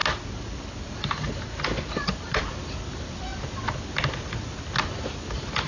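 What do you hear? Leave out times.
Irregular light plastic clicks and taps, about fifteen spread unevenly with quiet gaps, as a small USB plug is handled and fitted into a port.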